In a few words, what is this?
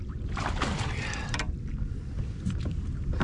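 fish splashing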